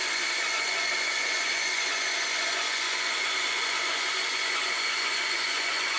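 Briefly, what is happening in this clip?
Bandsaw running and cutting through a cedar block, a steady whine with sawing noise.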